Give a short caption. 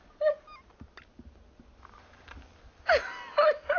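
A person's wordless vocal sounds.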